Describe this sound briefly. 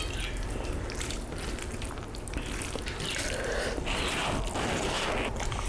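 Close-miked eating sounds: chewing, wet mouth clicks and smacks of rice and chicken curry eaten by hand, with many short clicks throughout.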